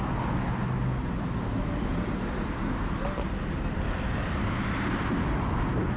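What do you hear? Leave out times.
Steady road traffic: motor vehicles running past in a continuous stream, with a low engine hum under the tyre and traffic noise.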